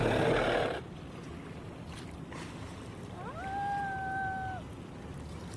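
A southern right whale surfacing close by: a loud rush of breath from its blow in the first second. About three and a half seconds in comes a short pitched call that rises, then holds level for about a second.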